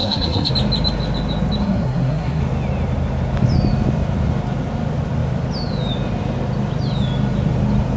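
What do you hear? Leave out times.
Yellow warbler and other songbirds calling.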